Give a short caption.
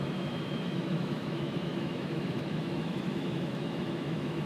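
Steady drone of a Boeing 747-400's engines and rushing air heard from inside the aircraft during the descent on approach, an even noise with a low hum under it.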